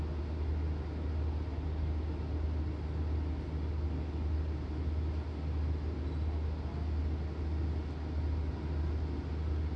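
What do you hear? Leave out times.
Diesel engines of a standing passenger train idling: a steady low hum with an even pulse.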